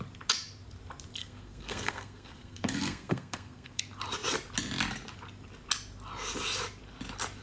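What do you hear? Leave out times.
Close-up eating sounds of spicy crab and rice.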